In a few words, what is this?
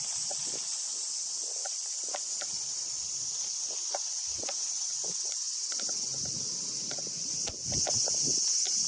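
insects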